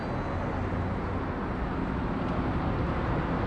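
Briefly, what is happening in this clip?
Alexander Dennis Enviro 200 single-deck diesel buses running at the kerb and pulling away, amid steady road traffic.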